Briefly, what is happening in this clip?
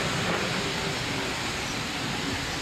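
Steam train on a heritage line.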